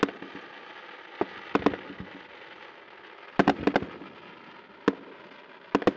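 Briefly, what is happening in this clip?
Aerial fireworks display: repeated sharp bangs of shells bursting, building into two dense volleys of rapid bangs and crackling with a short lull between.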